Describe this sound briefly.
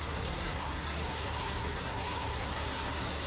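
Hand-held leaf blower being used to blow dust out of a combine harvester. Its pitch drops and rises again over and over as the throttle is let off and opened.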